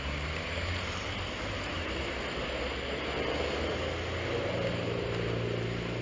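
Morning road traffic: car engines running steadily close by, with one engine's pitch rising about halfway through as a vehicle pulls away.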